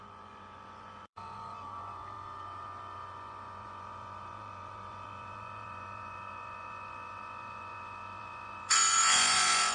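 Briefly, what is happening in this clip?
Oregon Jolly electric chain grinder running with a steady motor hum and whine.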